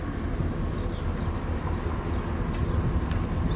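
Low rumble of a car approaching on the road, growing slowly louder. A short, high, rapid trill sounds at the start and again near the end.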